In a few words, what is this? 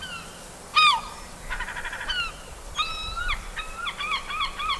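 bird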